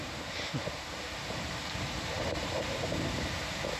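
Steady low background noise with a faint click about two and a half seconds in.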